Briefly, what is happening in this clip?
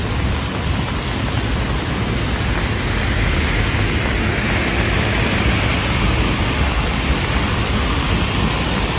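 Steady hiss of rain and wet city traffic, with a low engine hum that grows and fades as vehicles pass.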